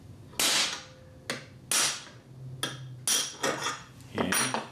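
A hammer tapping a punch against the exhaust valve stem of a Sheridan Streak pump-up air rifle: about six sharp metallic strikes, the one about half a second in the loudest and trailing off longest. Knocking the valve open dumps the air from 8 pumps, a check that the freshly resealed valve holds and releases a charge.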